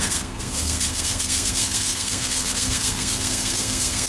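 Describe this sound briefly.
Fingertips scratching and rubbing through long hair against the scalp in a head massage: a rapid, fine scratchy rustle that stops briefly a few times.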